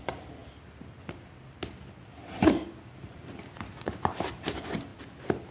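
A small cardboard mailing box being handled and shifted by hand on a wooden table: faint scattered taps and scrapes, with one louder scrape about two and a half seconds in.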